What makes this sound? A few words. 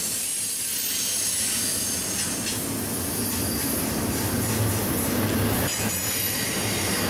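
freight train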